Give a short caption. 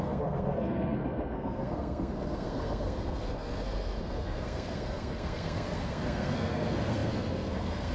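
CSX M403 manifest freight train's cars rolling past close by, a loud, steady rumble of steel wheels on rail.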